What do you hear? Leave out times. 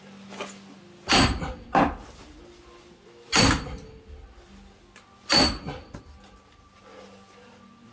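A splitting axe chopping larch rounds for firewood.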